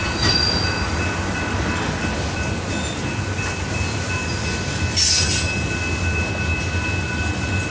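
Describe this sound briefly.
Freight cars of a passing train rolling by.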